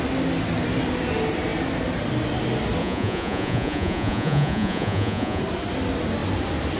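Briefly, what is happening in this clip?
Steady low rumble of indoor shopping-mall background noise, with faint indistinct sounds in the mix.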